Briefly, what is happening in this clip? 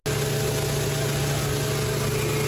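Yamaha 200 hp outboard motor.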